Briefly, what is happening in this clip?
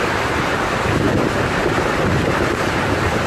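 Steady rushing noise of rain and wind buffeting the microphone while moving along a wet road.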